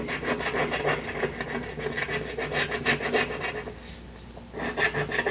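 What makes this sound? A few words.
scratch-off ticket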